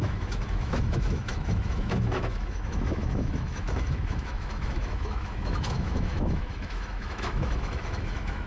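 Steady low rumble of wind and water around a small open fishing boat at sea, with several sharp knocks and thumps on the boat's deck.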